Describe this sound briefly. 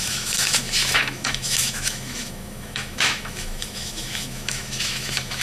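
Paper pages of a textbook being leafed through, soft rustling broken by a few sharp page flicks, over a faint steady low hum.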